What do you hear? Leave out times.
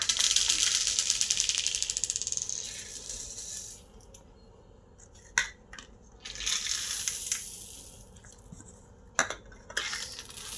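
Beads (plastic and faux-pearl beads) spilling and scattering across a hard tile floor, a dense rattle of many small clicks. It comes in several bursts with quiet gaps between.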